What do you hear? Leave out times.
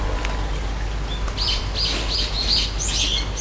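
A small bird calling.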